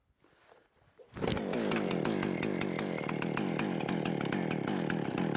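Chainsaw running steadily at high speed, cutting into a large pine log. It starts abruptly about a second in, after near silence.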